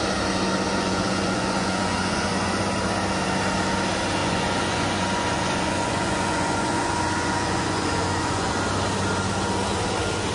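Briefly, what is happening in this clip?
Heavy tractor-truck engine running steadily under load while hauling up a long, steep grade, with a constant low hum.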